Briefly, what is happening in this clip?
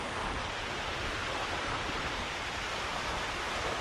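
Fast mountain stream rushing and churning in whitewater just below a log crossing, a steady roar of water.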